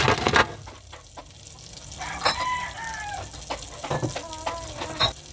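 Hard plastic ice trays clattering as they are handled, loudest just after the start, with a few lighter knocks later. Two drawn-out animal calls sound in the background, about two and four and a half seconds in.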